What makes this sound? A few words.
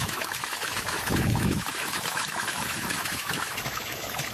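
pond filter outflow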